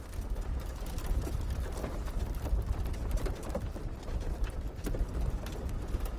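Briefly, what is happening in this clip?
Pickup truck driving on a dirt and gravel road, heard from a camera mounted outside the vehicle: heavy wind rumble on the microphone with a steady crackle of tyres over gravel.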